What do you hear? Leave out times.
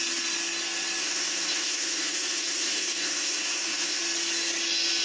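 Bosch cordless stick vacuum cleaner switched on, running steadily with a constant motor whine.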